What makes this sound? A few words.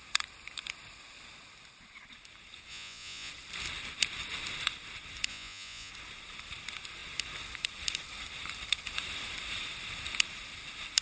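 ocean surf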